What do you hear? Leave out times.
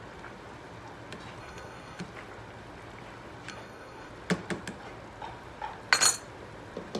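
Metal ladle stirring vegetables in a stainless steel saucepan, with light clinks against the pan.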